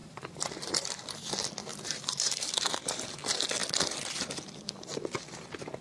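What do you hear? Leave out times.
Clear plastic wrapper crinkling as a soft mochi dessert is handled and bitten close to a clip-on microphone.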